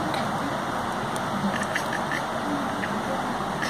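Steady background hiss with a few faint soft clicks and rustles, like hands moving in cotton bedding, and a faint murmur of voices around the middle.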